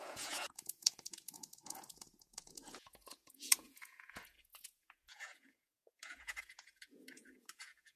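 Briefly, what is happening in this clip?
Thin clear plastic nano tape crinkling and crackling under the fingers as it is pinched around a plastic syringe.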